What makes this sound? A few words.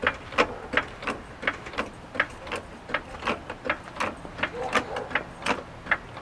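floor jack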